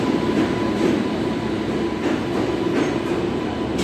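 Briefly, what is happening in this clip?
Passenger train coaches of the Himsagar Express rolling past along a station platform.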